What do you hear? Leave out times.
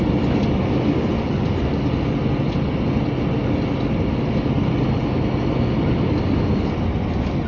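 Scania G460 truck's 13-litre six-cylinder diesel running steadily under way, heard from inside the cab as a low drone with road noise.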